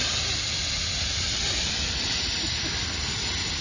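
Punctured lithium-polymer drone battery venting in thermal runaway: a steady hiss of escaping smoke that slowly fades. The pilots think it was probably punctured when it stabbed into the ground.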